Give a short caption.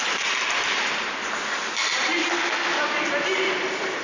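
Ice hockey play: skate blades scraping and carving the ice, with scattered clicks and clatter of sticks and puck. Faint voices from the rink are heard under it.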